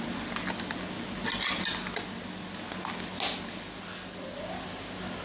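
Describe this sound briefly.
Clicks and snaps of a California Scents air freshener tin being handled: its metal lid and black plastic vented lid are pressed and snapped onto the can.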